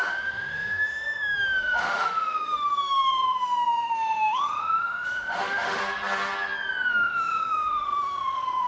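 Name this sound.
fire engine siren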